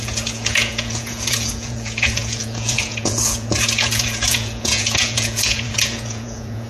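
Chicken pieces being mixed by hand in marinade in a stainless steel bowl: irregular wet clicks and knocks of the meat against the metal bowl, over a steady low hum.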